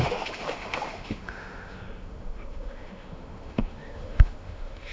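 Two sharp knocks about half a second apart, a little under four seconds in, over faint steady background noise with a low hum.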